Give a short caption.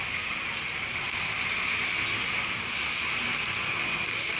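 Steady background hiss and hum of outdoor market ambience, with a few faint clicks and knocks.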